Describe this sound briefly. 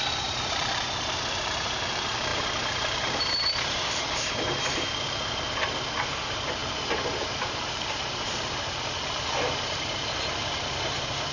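Four-axle MAN trial truck's diesel engine running steadily as the truck crawls over rough ground.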